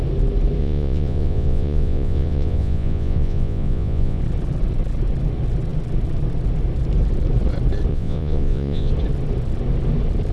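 Steady low rumble of a car being driven, tyre and engine noise heard from inside the cabin, with a faint steady hum above it.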